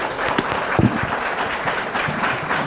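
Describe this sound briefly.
Audience applauding: dense, steady clapping from many hands.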